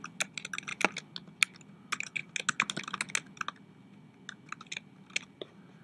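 Typing on a computer keyboard: a quick run of key clicks for about four seconds, then a few scattered keystrokes.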